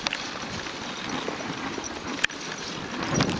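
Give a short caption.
Dog sled moving over snow: a steady scraping hiss of the runners with a continual clatter of clicks and knocks from the sled and the running team.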